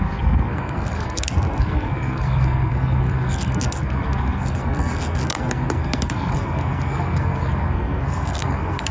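Dried Plasti Dip-type rubber coating being picked and peeled by fingers off a chrome truck emblem: soft sticky peeling and crackling with irregular small clicks, over a low steady hum.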